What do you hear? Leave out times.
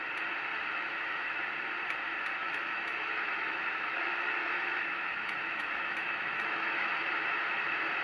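Gemtronics GTX-66 40-channel CB radio hissing with steady static from its speaker as the channel selector is stepped up through the channels, with faint, quick clicks from the knob.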